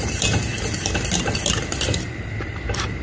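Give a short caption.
A utensil stirring and scraping in a mixing bowl, with clinks against the bowl, in four spells of mixing separated by short pauses.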